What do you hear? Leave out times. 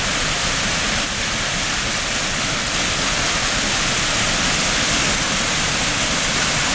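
Small mountain creek running over rocks: a steady rush of water that grows slowly louder and brighter as it goes on.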